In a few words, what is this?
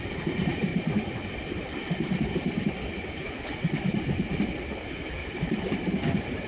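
train wagons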